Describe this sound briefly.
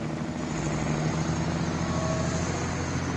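Heavy diesel engines of a dump truck and a wheel loader running, their speed rising and falling several times.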